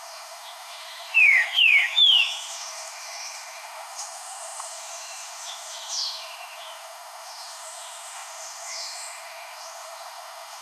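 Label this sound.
bird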